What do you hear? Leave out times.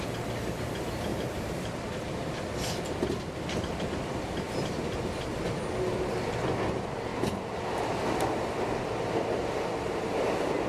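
Electric train running, heard from inside the front car, with a steady hum and running noise.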